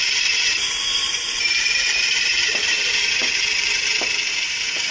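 HO-scale Trackmobile rail car mover model running under DCC: a thin, hissy mechanical whir from its small motor, gearing and onboard sound speaker, which dips briefly about a second in. A few faint clicks come in the middle.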